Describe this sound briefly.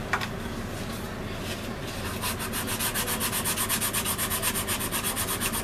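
Hand-sanding a resin model aircraft fuselage with a sanding stick: quick, even back-and-forth strokes that ease off later on.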